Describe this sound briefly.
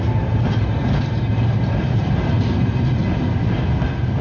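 Electric passenger train rolling slowly past at close range: a steady rumble with wheels clacking over rail joints at uneven intervals.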